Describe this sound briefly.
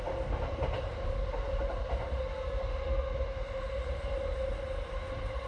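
Battery-powered toy train running on plastic track: a steady electric-motor whine with wheels clattering.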